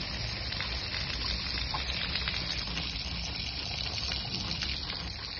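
Tap water running steadily through a boiler's plate heat exchanger and draining away, rinsing out the sludge loosened by the spirits of salts.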